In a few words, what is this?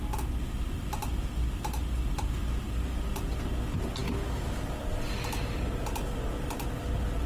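computer keyboard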